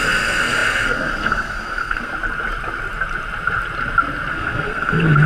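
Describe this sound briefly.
Scuba diving regulator breathing heard underwater: a hissing inhale.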